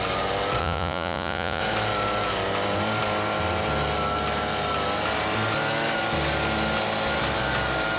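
Handheld cordless leaf blower running steadily, its motor whining as it blasts loose snow off a vehicle's hood.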